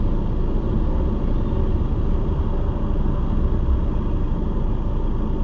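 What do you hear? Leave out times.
Steady low rumble of a stationary car idling, heard from inside the car through the windshield-mounted camera, with a faint steady hum above it.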